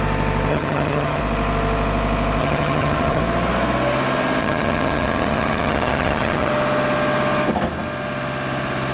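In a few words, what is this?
concrete pump engine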